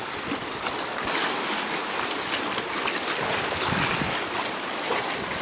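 Choppy sea water washing and splashing against shore rocks in a steady rush, a little louder about three and a half seconds in.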